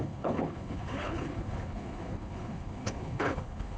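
Ratchet strap being cranked tight over a canoe's nose, giving sharp metallic clicks: two close together near the start and two more a little after three seconds in.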